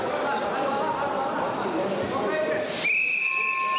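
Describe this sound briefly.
Referee's whistle.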